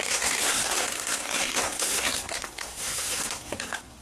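Plastic bag of rice crinkling as it is handled and folded, with scattered sharp clicks; it dies down about four seconds in.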